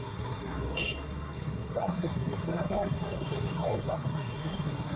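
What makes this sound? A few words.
siren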